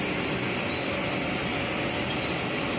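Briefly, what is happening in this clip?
Servo-driven six-colour rotogravure printing machine running steadily on BOPP plastic film: a continuous mechanical whir and hum from its rollers and drives.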